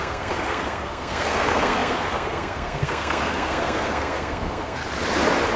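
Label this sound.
waves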